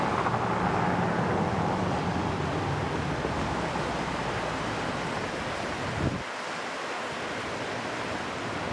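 Steady rushing of river water, with wind rumbling on the microphone; the low wind rumble drops away abruptly about six seconds in, leaving the water noise.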